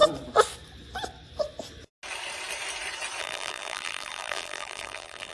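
Yellow Labrador puppy howling in a few short, wavering, downward-sliding cries. Then, after a sudden cut, a steady faint hiss of background noise.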